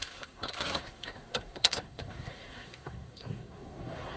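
A few sharp clicks and rustles from the ignition key and switch as an Audi A4 1.9 TDI's ignition is turned on, with a faint steady low electric hum. These are the sounds of the car waking up with the glow plugs preheating before a cold start, the engine not yet cranked.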